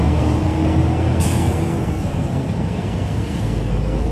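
Steady low rumble of a heavy diesel engine with a steady drone that fades out about two seconds in, and a short hiss of released air, like an air brake, about one and a half seconds in.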